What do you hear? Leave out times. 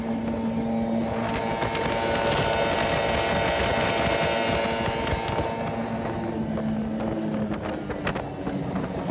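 Modified 9.8 hp two-stroke outboard, ported and fitted with an 18 hp carburettor, running hard and pushing a small aluminium boat, with wind buffeting the microphone and water rushing.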